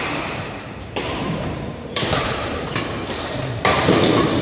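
Badminton racket strings hitting a shuttlecock in a rally: sharp hits roughly a second apart, the loudest near the end, each followed by a short echo.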